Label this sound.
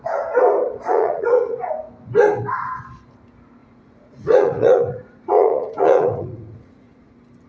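dog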